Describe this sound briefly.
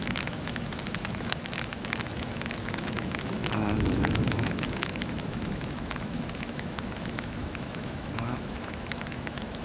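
Steady rain during a thunderstorm.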